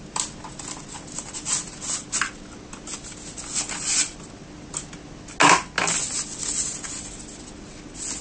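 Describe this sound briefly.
Hands handling a drone's retail packaging: the box and its insert knocked and slid about.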